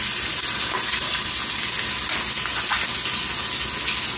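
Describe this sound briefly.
Seasoned skin-on chicken thighs sizzling as they sear skin-down in hot avocado oil in an Instant Pot's stainless steel inner pot, crisping the skin.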